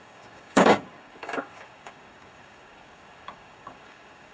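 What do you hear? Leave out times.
Workbench handling noises while soldering wires onto a circuit board.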